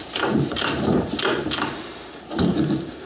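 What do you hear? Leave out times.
Grooving tool on a South Bend lathe cutting aluminium, a scraping, chattering cut that comes and goes in short irregular spells as it cleans up chisel-roughed metal.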